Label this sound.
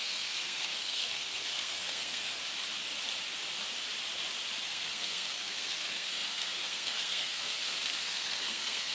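waterfall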